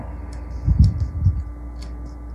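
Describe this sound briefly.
Light handling noise from a pen and hand on paper on a desk.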